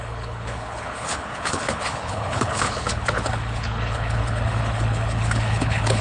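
Belgian Malinois puppy's paws clicking and tapping irregularly on a wet trailer bed, with scattered light knocks, over a steady low hum.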